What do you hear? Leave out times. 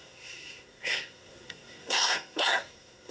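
A man coughing repeatedly in short, hoarse bursts with pauses between them, about seven coughs in all.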